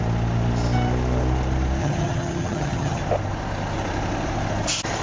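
Heavy diesel engine of a fire engine idling with a steady low rumble. A short hiss comes about four and a half seconds in, after which the rumble drops away.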